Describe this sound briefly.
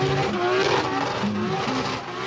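Drift car engine revving hard, its pitch rising and falling again and again with the throttle, as the car slides sideways with its rear tyres spinning and squealing in clouds of smoke.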